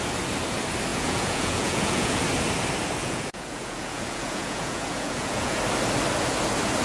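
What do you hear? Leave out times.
Mountain stream rushing over boulders in white-water rapids, a continuous full hiss of water.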